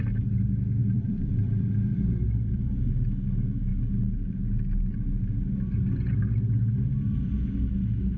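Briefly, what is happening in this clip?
Tractor engine running and a loaded grape trailer rumbling along the road as it is towed.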